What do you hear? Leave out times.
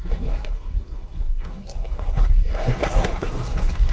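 Water splashing in several bursts as a hooked rohu thrashes at the surface near the bank.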